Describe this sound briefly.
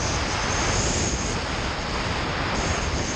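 Motorbike being ridden along a street, with wind noise on the microphone.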